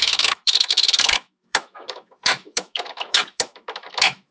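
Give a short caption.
Small magnetic balls clicking and snapping together in quick, irregular runs of sharp clicks. Two longer stretches of steady scraping noise start and stop abruptly.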